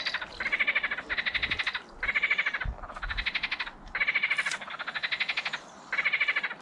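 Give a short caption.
Frogs croaking in chorus.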